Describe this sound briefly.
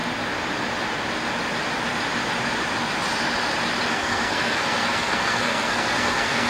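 A train heard from the lineside: a steady rushing noise.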